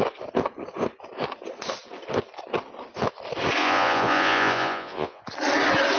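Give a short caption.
Close-miked crunching of freezer frost being chewed, a rapid crackle of small snaps.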